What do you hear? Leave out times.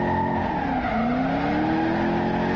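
A drift car's engine, heard from inside the cabin, revving up and dropping back over and over while its tires squeal steadily through long slides.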